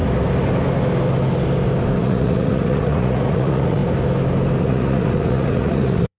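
Pitts aerobatic biplane's engine and propeller running steadily, heard from inside the cockpit with a strong low drone and rushing wind noise. The sound cuts off abruptly near the end.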